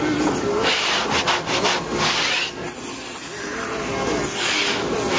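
Hands rubbing and sliding over plywood panels, wood scraping on wood in several short spells.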